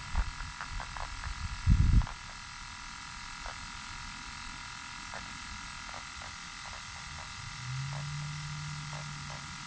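Outdoor riverbank ambience: a steady buzzing drone with scattered short clicks, a single thump about one and a half seconds in, and a low held tone lasting about two seconds near the end.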